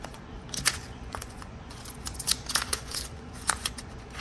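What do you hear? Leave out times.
Small clear plastic storage boxes and packets of metal nail charms being handled on a table: scattered sharp clicks and taps of plastic lids and little metal pieces.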